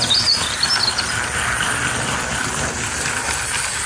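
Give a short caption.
A 00 gauge model GWR 'Bulldog' 4-4-0 locomotive running along the track, its small electric motor humming steadily and its wheels rolling on the rails.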